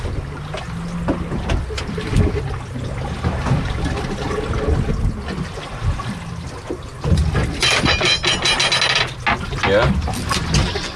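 Boat motor idling with a steady low hum under wind and water noise, and a burst of rapid sharp clicking about two-thirds of the way through.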